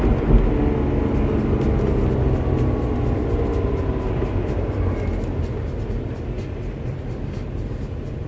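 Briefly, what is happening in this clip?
Car engine and road rumble heard from inside the cabin.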